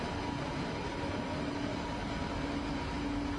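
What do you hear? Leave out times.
Kaltenbach WBZ 1500 plate drilling and profiling machine running: loud, steady industrial noise with a constant whine and a pulsing hum.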